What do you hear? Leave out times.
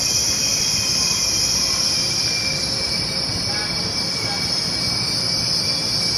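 CRH380B high-speed electric multiple unit creeping to a stop alongside the platform: a steady low rumble under a loud, high-pitched hiss and whine.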